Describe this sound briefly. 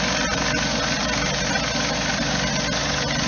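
Pressure washer running steadily while a surface cleaner blasts water onto a concrete driveway: a constant engine hum under a loud spray hiss.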